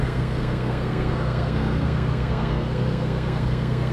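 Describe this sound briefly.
Portable generator running at a steady speed, a constant engine hum.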